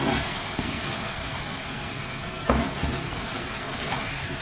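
Onion-tomato spice paste with a little added water sizzling and bubbling in a kadai as it cooks down. A wooden spatula knocks against the pan twice, once just after the start and once about halfway through.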